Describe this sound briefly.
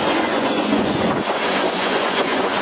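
Norfolk Southern freight train cars rolling past: a steady rumble and clatter of steel wheels on rail.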